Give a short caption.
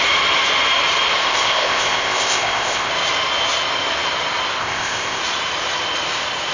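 Norfolk Southern freight train passing: the locomotives' diesel engine sound fades as they move off, and freight cars roll by on steel wheels over the rails.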